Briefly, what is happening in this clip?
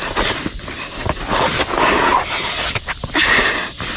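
A runner's heavy panting, with shoe footsteps knocking and scuffing on bare rock while descending the mountain.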